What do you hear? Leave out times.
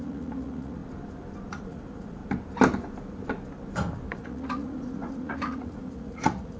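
Inside the driver's cab of a Sprinter electric train: a steady electrical hum with a scatter of sharp clicks and knocks at uneven intervals.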